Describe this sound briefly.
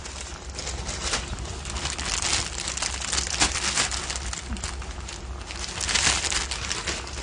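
A pot of pork-bone broth heating toward the boil, crackling and hissing unevenly, the sound of a pot of liquid coming up to heat. A low steady hum runs underneath.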